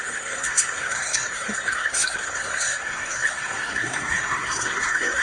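Tractor's diesel engine running steadily under load as the mud-stuck tractor works its way forward, with light rattling.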